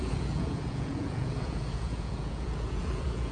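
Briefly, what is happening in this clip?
Small motor scooter's engine running steadily while riding along, with a low rumble of wind on the microphone.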